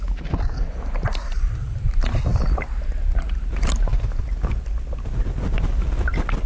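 Water noise heard through an underwater camera housing: a heavy, muffled low rumble of moving water with many scattered clicks and knocks, getting quieter near the end.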